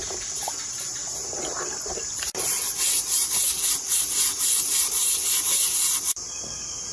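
Brush scrubbing a chainsaw's plastic recoil starter cover in a tub of water, with water sloshing and a run of even, hissy scrubbing strokes about three a second. A single sharp knock near the end.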